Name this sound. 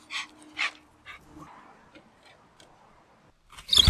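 animal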